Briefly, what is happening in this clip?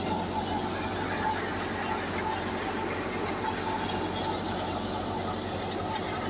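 Tractor-powered wheat thresher running steadily while sheaves are fed in: a constant mechanical drone of the belt-driven drum and blower over the low hum of the Massey Ferguson 375 tractor's diesel engine under load.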